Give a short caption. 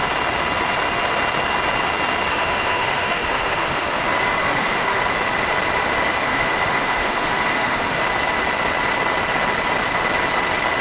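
Helicopter turbine engines and rotor heard from inside the cabin.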